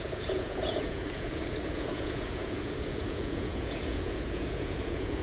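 Singapore MRT train running along an elevated viaduct: a steady low rumble that grows a little louder in the second half, mixed with wind on the microphone.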